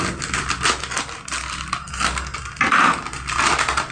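Scissors snipping through a metallised plastic snack packet, with the packet crinkling as it is handled and pulled open; one louder crinkle about three seconds in.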